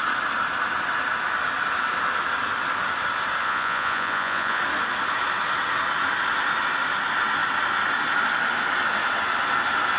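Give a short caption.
Metal wheels of S scale model freight cars rolling along the track: a steady rolling noise with no beat, growing slowly louder.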